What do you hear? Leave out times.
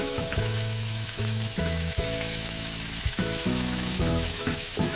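Minced garlic and red chili strips sizzling in oil in a nonstick frying pan, with a silicone spatula stirring and scraping them in short clicks.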